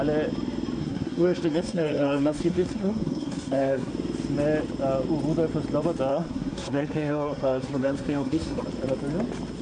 devinska nova ves, nam. rudolfa slobodu
martin leidenfrost at the start of his guided tour through the plattenbausiedlung der slowakischen literatur
Devínska Nová Ves, Slovakia